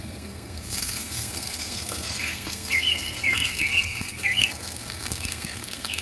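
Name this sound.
birds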